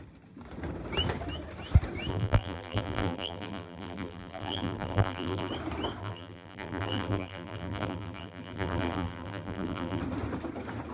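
Pigeons cooing and stirring in a wire-mesh loft as its cages are opened, with runs of short high squeaks. A few sharp knocks sound in the first half.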